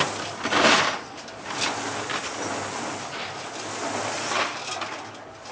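Small-link metal chain clattering and jingling as it is tipped out of a perforated metal basket into a tray, with louder rushes of rattling about half a second in and again about four seconds in, over a steady hiss.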